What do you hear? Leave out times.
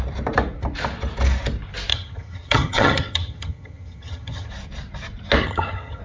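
A plastic gear being worked by hand into a garage door opener's gear housing.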